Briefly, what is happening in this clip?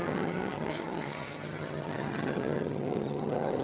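Several race-tuned scooter engines, Yamaha Mio J automatics among them, revving hard at once as they accelerate and brake through corners. Their pitch rises and falls again and again, with more than one engine heard together.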